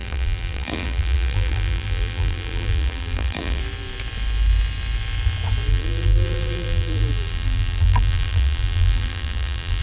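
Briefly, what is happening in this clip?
Low droning hum of a film soundtrack.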